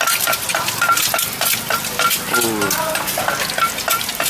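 A metal spatula stirring and tossing fried rice in a hot wok. It strikes the pan in a quick run of ringing clinks, several a second, over steady sizzling.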